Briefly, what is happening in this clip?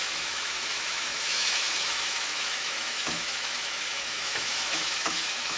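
Chopped tomatoes and browned onions sizzling steadily in hot oil in a non-stick wok as they start to cook down into the masala, stirred with a plastic slotted spatula that gives a few soft scrapes against the pan.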